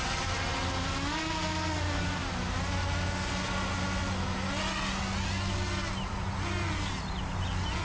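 AxisFlying KOLAS 6 FPV quadcopter on 6-inch propellers flying, its motors and props whining. The pitch rises and falls again and again as the throttle changes.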